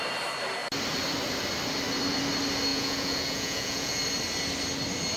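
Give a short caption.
Fire hoses spraying water onto a smouldering, burnt-out bus: a loud, steady rush with a low hum under it, likely the fire engine's pump.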